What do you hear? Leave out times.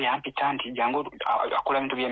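A person talking almost without pause, with the thin, narrow sound of a telephone line.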